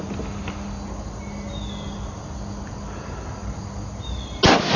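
A single rifle shot from a scoped .243 Winchester bolt-action rifle about four and a half seconds in: a sharp, loud crack with a short ringing tail. Before it there is only a faint, steady outdoor background with insects.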